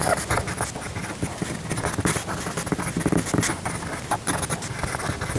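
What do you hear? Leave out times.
Soft graphite pencil shading on sketching paper: a faint, continuous run of quick, irregular strokes of the lead across the page.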